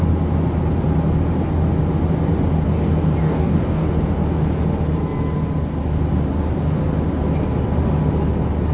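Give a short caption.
Cabin sound of a 2007 New Flyer D60LFR articulated diesel bus under way: its Cummins ISM diesel engine drones steadily with a faint whine that slides slowly in pitch.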